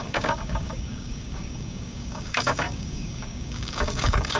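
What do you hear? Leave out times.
A freshly caught fish thrashing in the hand while being unhooked.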